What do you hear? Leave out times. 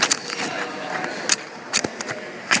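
Footsteps on gym bleachers: a series of irregular sharp knocks, over a background of crowd chatter.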